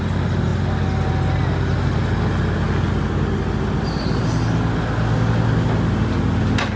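Heavy diesel engine running steadily at idle, a low even hum whose note shifts slightly about three and a half seconds in; a few sharp clicks near the end.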